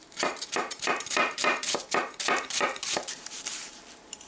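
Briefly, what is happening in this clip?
Chef's knife chopping onion and carrot on a bamboo cutting board: runs of quick, sharp knocks of the blade on the wood, separated by pauses.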